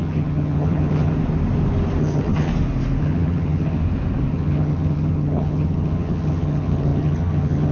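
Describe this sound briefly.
Steady low engine drone and road rumble heard from inside the cabin of a moving bus.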